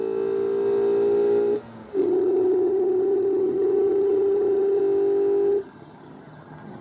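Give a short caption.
Inside the cabin, the 2019 Mazda MX-5 RF's 2.0-litre four-cylinder engine pulls hard at full throttle, its pitch slowly climbing.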